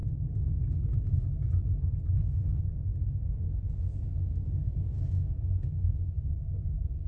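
A car driving slowly on a paved street: a steady low rumble of engine and tyres, easing off a little toward the end as it slows.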